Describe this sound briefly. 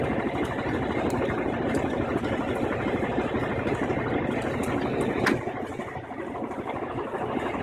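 Electrolux LDD16 top-load washing machine in its final spin, the basket whirring steadily at speed.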